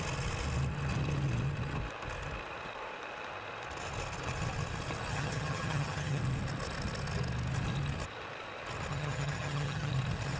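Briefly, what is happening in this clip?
Milling machine spinning a ball-ended cutter into the casting of a Toyota 5S-FE engine block, machining away material to clear the oil pump.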